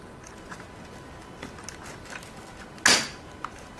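Light plastic clicks as the white plastic handle of an Electrolux ESI4005 iron is worked loose, then about three seconds in one loud, sharp snap as the handle comes free of its clips.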